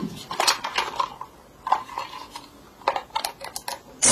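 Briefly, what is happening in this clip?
Light clicks of plastic being handled.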